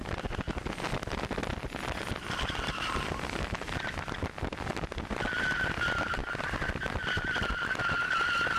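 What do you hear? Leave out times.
Honda S2000's 2.2-litre four-cylinder at full effort on an autocross course, heard from the open cockpit with heavy wind noise, as the tires squeal through the corners in five long stretches.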